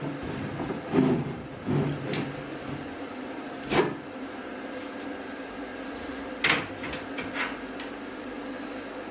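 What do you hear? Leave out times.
Scattered knocks and clanks of a freshly welded steel tank bracket being handled and tried around a water tank.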